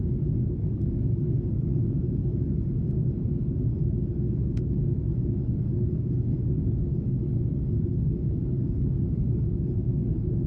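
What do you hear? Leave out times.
Steady low rumble of airflow and engines inside the cabin of an SAS Airbus A330-300, whose engines are Rolls-Royce Trent 700s.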